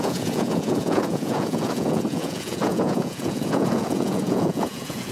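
Kaman K-MAX helicopter lifting off: its intermeshing twin rotors and turbine engine make a continuous rush of rotor noise that rises and falls slightly as it climbs away from the pad.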